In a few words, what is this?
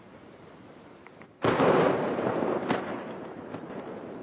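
explosion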